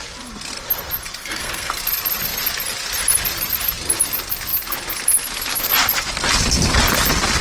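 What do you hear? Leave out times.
Mountain bike riding down a rough trail: irregular knocks and clattering of the bike over bumps.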